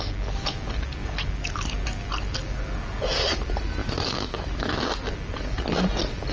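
Close-miked mouth sounds of chewing bakso and pentol meatballs in chili broth: many small wet clicks, with a few breathy puffs between about three and five and a half seconds in.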